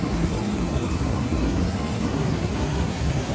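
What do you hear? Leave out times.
Steady rushing of river water pouring over a low concrete weir.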